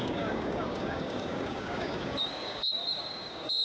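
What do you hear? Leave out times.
Football referee's whistle.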